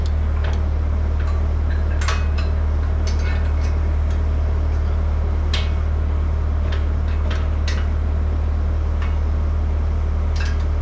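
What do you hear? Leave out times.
An engine running steadily with a low drone, with scattered light metallic clinks and rattles over it.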